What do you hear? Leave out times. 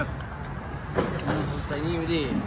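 Men chatting in Thai over a steady hum of street traffic.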